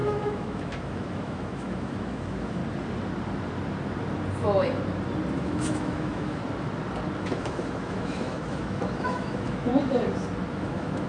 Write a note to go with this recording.
Paisagem Sonora de um prédio da rua Joaquim Nabuco na cidade de Fortaleza. Gravação do filme "O que tem na caixa?" de Angélica Emília. Soundscape - Building on the Joaquim Nabuco Street in Fortaleza.